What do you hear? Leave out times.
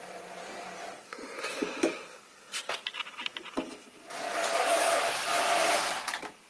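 Model train running on the layout's track.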